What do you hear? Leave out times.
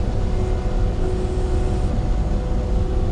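Bizon BS Z110 combine harvester running steadily while harvesting, heard from inside its cab: a constant loud drone with several steady tones over it.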